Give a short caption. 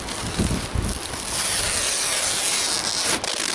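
Masking tape and plastic masking film being peeled off a painted metal truck body and crumpled.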